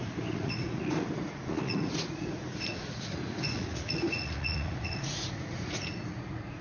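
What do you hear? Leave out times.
A handheld electric power tool running under load on the steel railing.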